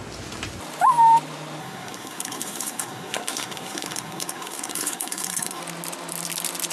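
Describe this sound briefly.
Paper fries bag crinkling and rustling faintly as it is handled and shaken to coat the fries in barbecue seasoning.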